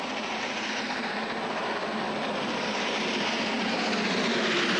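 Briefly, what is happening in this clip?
Steam train hauled by a BR Standard Class 4 2-6-4 tank engine running through a station without stopping. It grows louder on the approach.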